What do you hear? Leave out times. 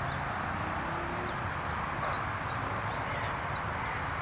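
Outdoor ambience of small birds chirping.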